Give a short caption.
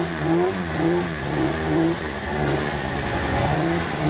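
Arctic Cat snowmobile engine running under load through deep powder.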